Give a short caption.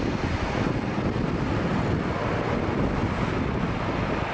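Boeing C-17A Globemaster III's four turbofan engines running steadily with a faint high whine as the aircraft turns onto the runway for its takeoff.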